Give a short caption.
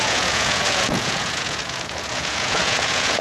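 Aerial firework shells at a display.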